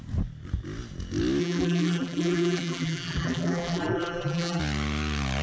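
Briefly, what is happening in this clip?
Two-stroke Yamaha dirt bike engine being ridden.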